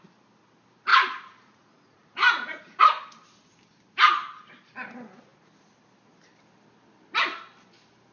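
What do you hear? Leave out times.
Ten-week-old black pug puppy barking at its own reflection in a mirror: about a dozen short barks.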